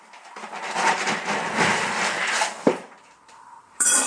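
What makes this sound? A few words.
dog food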